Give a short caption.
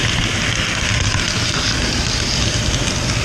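HO scale model train rolling along sectional track, heard from a car in the train.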